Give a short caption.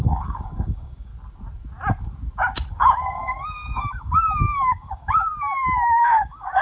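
Coyote howls and yips: short yips.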